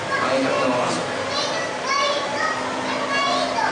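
Children talking and calling out at play, their high voices rising and falling in pitch.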